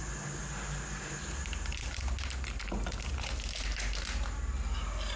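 Plastic food packets crinkling and rustling in the hands as beef meatballs are squeezed out of them, with a run of sharp crackles in the middle, over a low steady hum.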